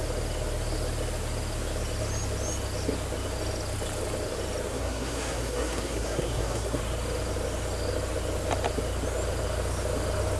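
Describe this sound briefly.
Bush ambience: small, repeated high chirps of insects and birds over a steady low hum.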